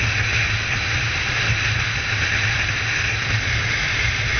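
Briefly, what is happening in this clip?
Kawasaki ZZR1400's inline-four engine running at steady cruising speed, mixed with constant wind rush over the camera on the moving motorcycle; the engine note stays even with no revving or gear changes.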